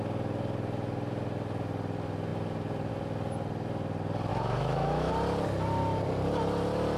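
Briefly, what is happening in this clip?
A 2021 Yamaha MT-07's parallel-twin engine running through its stock exhaust.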